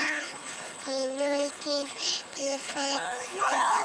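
A young girl singing unaccompanied: a string of short notes held on a steady pitch with brief breaks between them, turning to quicker rising and falling notes near the end.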